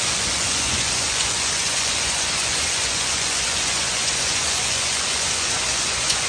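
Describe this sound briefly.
Heavy rain falling steadily through woodland, a constant hiss.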